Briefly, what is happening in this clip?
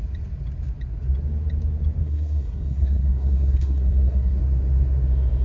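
Car driving through city streets, heard from inside the cabin.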